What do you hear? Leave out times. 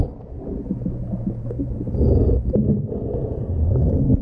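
Muffled underwater sound of pool water sloshing and rumbling, heard through a submerged camera's microphone, with a few knocks and scrapes.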